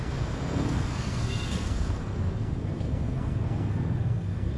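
Street traffic: a steady rumble of passing vehicles, with people's voices in the background.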